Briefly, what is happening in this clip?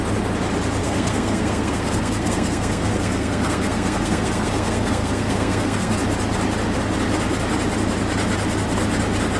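Graphite pencil shading on drawing paper: a steady, scratchy rubbing, over a low steady hum.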